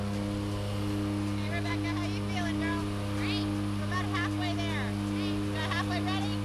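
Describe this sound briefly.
Turboprop aircraft engine and propeller droning steadily, heard inside the cabin of a jump plane climbing to altitude.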